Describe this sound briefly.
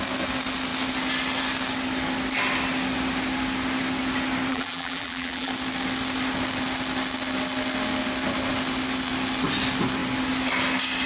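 Robotic MIG welding arc hissing and crackling in several weld passes.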